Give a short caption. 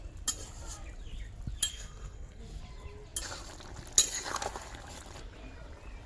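Metal spatula clinking and scraping against a metal kadai while stirring a simmering curry.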